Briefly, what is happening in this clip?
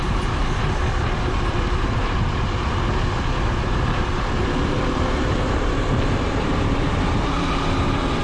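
Motoland XR 250 enduro motorcycle's single-cylinder four-stroke engine running steadily at cruising speed, heard from the rider's seat with wind rushing over the microphone.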